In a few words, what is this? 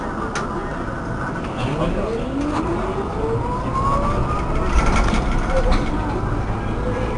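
trolleybus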